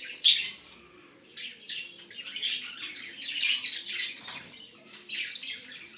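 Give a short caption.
Bengalese finches (society finches) calling in a cage: a dense, continuous stream of short, high chirps from several birds.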